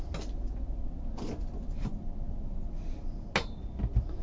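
Trading cards being handled after a foil pack is opened: a brief crinkle of the foil wrapper at the start, then a few light clicks and taps of cards, the sharpest about three seconds in.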